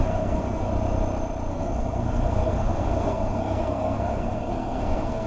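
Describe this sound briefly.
Motorcycle engine running while riding along a road.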